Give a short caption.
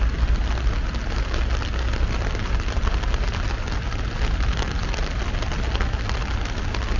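Heavy rain falling on an umbrella held overhead: a dense, steady patter of drops over a steady low rumble.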